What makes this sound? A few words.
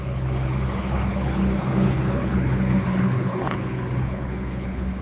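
engine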